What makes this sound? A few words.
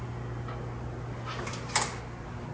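room tone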